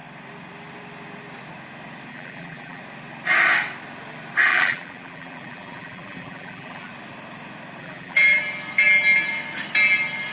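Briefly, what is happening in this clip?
Quarter-scale locomotive sounding its whistle.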